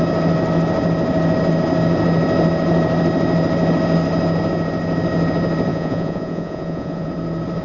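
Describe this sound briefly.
Bell JetRanger helicopter's Allison 250 turboshaft engine and rotor running steadily on the ground, heard from inside the cabin as a constant whine over a low hum.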